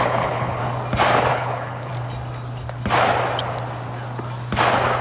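AK-pattern rifle fired at a distance during a match stage: four single shots about one and a half to two seconds apart, each trailing off in an echo.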